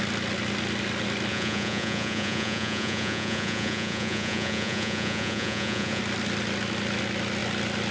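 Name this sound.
engine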